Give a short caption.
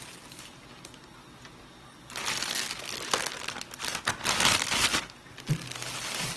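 Clear plastic packaging bags crinkling and rustling in irregular bursts as vacuum cleaner parts are pulled out of them, with a few sharp clicks of plastic parts being handled.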